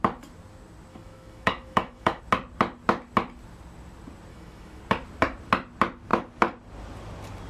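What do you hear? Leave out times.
Carving gouge struck with a mallet, cutting into a carved wooden board.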